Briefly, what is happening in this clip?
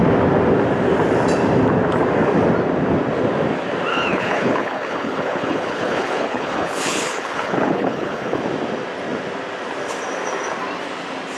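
Streetcar running along its street track, heard from aboard: a steady rumble of steel wheels on the rails with the hum of the car's motors.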